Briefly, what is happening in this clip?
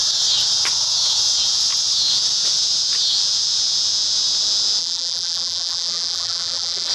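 Crickets chirping steadily.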